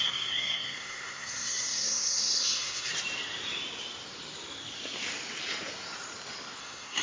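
Songbirds singing in woodland: short, fast trills of about a second each, one just after the start, a higher-pitched one about two seconds in, and another near the end. Scattered soft rustles and clicks come between them, the loudest just after the start.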